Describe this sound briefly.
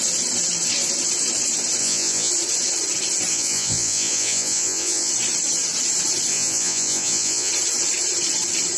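A steady, high hiss that holds at an even level throughout, rushing like running water.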